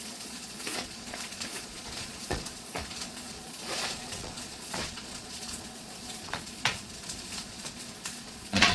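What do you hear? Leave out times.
Green beans frying in a pan, sizzling steadily, with scattered clinks and scrapes of a utensil against the pan.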